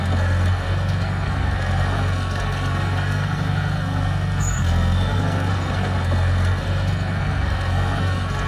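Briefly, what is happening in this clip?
Heavy diesel engine of earthmoving machinery running steadily.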